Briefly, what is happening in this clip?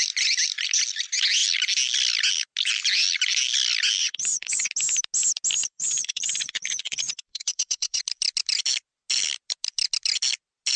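Edited recording of edible-nest swiftlets calling: dense, rapid twittering chirps.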